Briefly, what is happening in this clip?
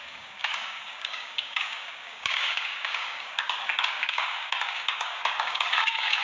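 Badminton rally in an arena: sharp racket strikes on the shuttlecock and shoe squeaks on the court over a steady crowd murmur.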